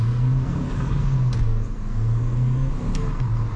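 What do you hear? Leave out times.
Volkswagen Golf V 1.6 FSI naturally aspirated four-cylinder petrol engine, heard from inside the cabin while driving, over steady road and tyre rumble. The engine note rises and falls several times as engine speed changes.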